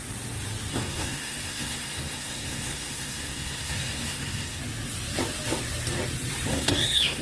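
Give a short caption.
Crumbled chhana frying in ghee in a metal kadai with a steady sizzle, stirred with a metal spatula that scrapes and clacks against the pan.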